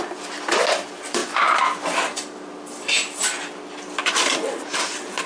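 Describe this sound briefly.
Scattered light knocks and clatter of plastic kitchenware being handled on a wooden counter: a plastic food container moved aside and a plastic mixing bowl of dough handled.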